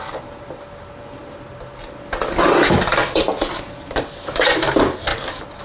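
Sliding-blade paper trimmer cutting a strip off a sheet of card: one cutting stroke of just under a second about two and a half seconds in, followed by a few short knocks as the card and trimmer are handled.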